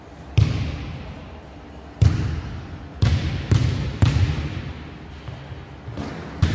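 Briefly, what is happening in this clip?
A basketball is dribbled on a hardwood gym floor, in runs of quick bounces with short pauses between them. Each bounce echoes in the large hall.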